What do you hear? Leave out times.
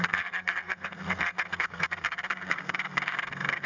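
Small multirotor drone's electric motors and propellers buzzing steadily, heard up close from the camera on the airframe, the hum wavering slightly in pitch as the drone turns and holds position.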